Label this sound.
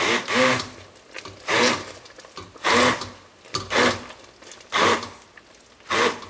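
immersion blender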